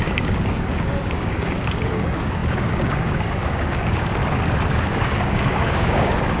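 Steady seaside ambience: a low rumble of wind and water from the bay, with a few faint ticks.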